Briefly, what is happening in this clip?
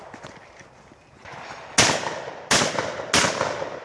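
Gunshots from a competitor shooting a 3-gun stage.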